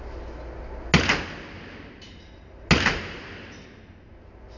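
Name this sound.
gunshot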